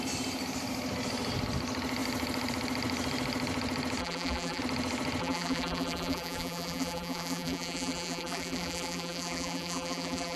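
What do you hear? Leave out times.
Belt-driven 3 HP two-cylinder V-type piston air compressor with a single-phase electric motor running steadily, pumping air into its 250-litre tank, with a constant hum.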